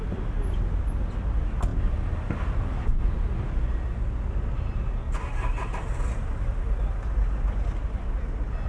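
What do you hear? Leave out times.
Town street ambience: a steady rumble of car traffic.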